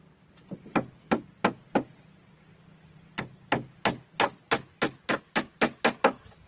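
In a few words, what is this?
wood striking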